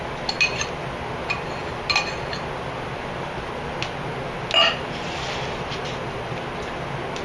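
Glass and stainless steel kitchenware clinking as a bowl and spoon are handled at a mixing bowl: a few scattered sharp clinks, the loudest about four seconds in, over a steady background hiss.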